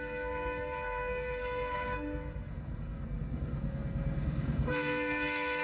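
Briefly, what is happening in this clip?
Indian Railways WDM3D ALCO diesel locomotive approaching at speed, sounding its multi-tone air horn in several blasts.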